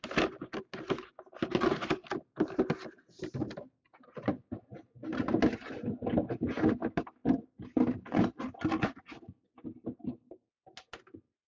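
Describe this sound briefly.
Cardboard box and plastic packaging being handled.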